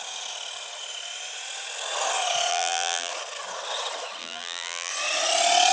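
Electric motor and geared drivetrain of a Force RC Outbreak 4WD radio-controlled monster truck whining as it accelerates and slows, the pitch rising and falling, running on its stock nickel-metal hydride battery. It grows louder about two seconds in, and again near the end as the truck comes close.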